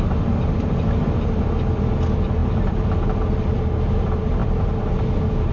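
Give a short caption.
Heavy truck driving at a steady speed: a constant low engine drone with steady tones that hold their pitch, over road noise.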